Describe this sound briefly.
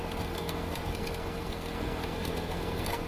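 A 250cc motorcycle engine running steadily at cruising speed on the road, with a continuous drone.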